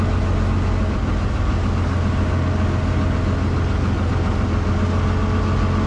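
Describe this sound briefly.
Engine of a wooden canal boat running steadily under way, a constant low drone that holds one speed throughout.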